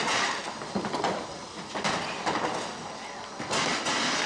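Commotion from a crowded room: voices in the background and three loud rushing bursts of noise, near the start, about two seconds in and near the end.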